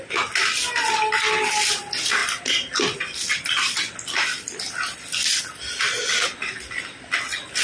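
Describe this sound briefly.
Wet eating sounds of people eating rice and curry by hand: irregular chewing, lip smacks and the squelch of rice being mixed and squeezed in the fingers.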